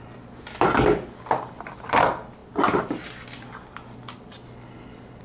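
Hands handling small craft materials: a few irregular rustles and dull knocks, the loudest about one and two and a half seconds in, then only faint ticks.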